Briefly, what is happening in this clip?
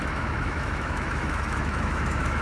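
A Ford C-series fire truck's diesel engine running steadily, with a steady high whine over it.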